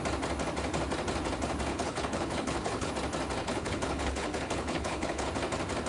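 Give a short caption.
CNY E900 computerized embroidery machine stitching steadily, its needle making a rapid, even clatter. This is a test run after repair with a new power supply and inner rotary hook, and the machine is running normally.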